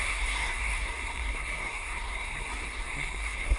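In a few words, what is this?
river rapids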